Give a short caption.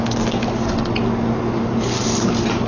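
Dog licking and smacking at whipped cream, a run of soft, wet clicks over a steady low hum.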